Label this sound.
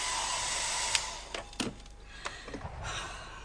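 hair dryer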